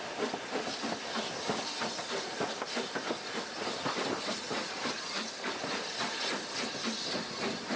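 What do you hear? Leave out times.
Steam locomotive under way, heard from its cab: fast, even exhaust beats over a steady hiss of steam, with the rattle of the wheels on the track.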